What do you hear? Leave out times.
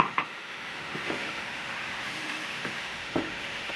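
A pan sauce of bacon, scallion, garlic, vinegar and maple syrup sizzling steadily in a frying pan as it cooks down after water is added.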